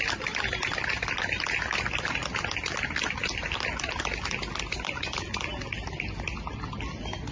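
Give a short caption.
Light applause from a small group of onlookers.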